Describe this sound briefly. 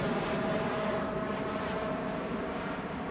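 Boeing 777F freighter's twin GE90 turbofan engines at takeoff climb thrust, flying over and away.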